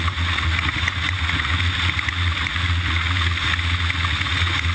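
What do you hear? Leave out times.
Steady noise of a moving vehicle.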